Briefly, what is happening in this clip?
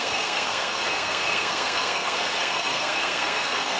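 Steady rushing of a waterfall and its cascading stream, an even hiss that holds level throughout, with a faint high steady tone above it.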